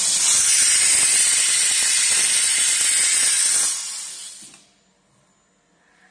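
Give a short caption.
CNC machining centre running with a steady hum.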